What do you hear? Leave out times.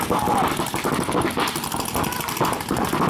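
Paintball markers firing in rapid strings, many shots overlapping, mixed with players and spectators shouting.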